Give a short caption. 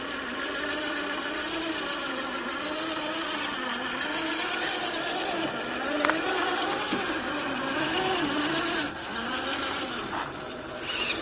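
Electric motor and portal-axle gears of an Axial SCX10 III RC rock crawler whining as it crawls, the pitch rising and falling with the throttle.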